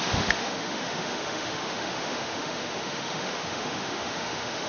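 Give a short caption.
Creek water rushing steadily over rapids and a small waterfall.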